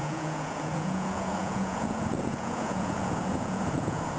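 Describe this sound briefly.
Small waves breaking and washing up the beach in a steady wash of surf.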